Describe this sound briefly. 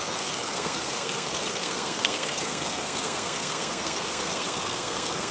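Steady rain, an even hiss of drops with a few faint individual ticks and no thunder.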